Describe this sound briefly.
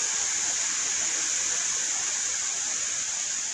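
Steady hiss of wind, even throughout and strongest in the high range, with no distinct gusts, knocks or other sounds standing out.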